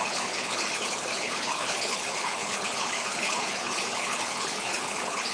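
Steady running, splashing water of an aquarium's water circulation, an even rushing hiss with no breaks.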